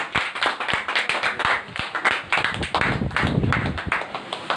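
A small crowd clapping: many quick, uneven hand claps that thin out in the second half, with a brief low rumble about three and a half seconds in.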